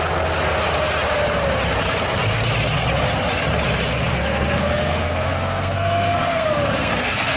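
Tank driving: its engine running with a deep, steady sound and its tracks clattering, with a thin squeal that wavers up and down in pitch.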